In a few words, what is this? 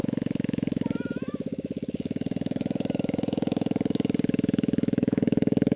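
motorcycle engine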